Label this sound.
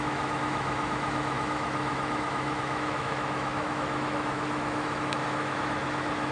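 crane engine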